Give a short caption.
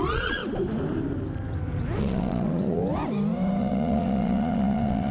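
FPV quadcopter's motors and propellers whining steadily.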